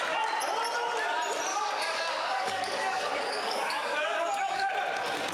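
A basketball bouncing on a hardwood court during live play, with players and spectators calling out, all ringing in a large sports hall.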